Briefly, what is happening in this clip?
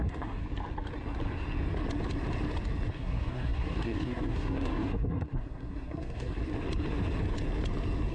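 Mountain bike ridden fast along a dirt singletrack: tyres rumbling on the trail and the bike rattling over bumps, with wind buffeting the microphone.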